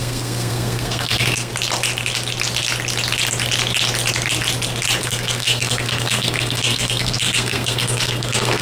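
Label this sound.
hands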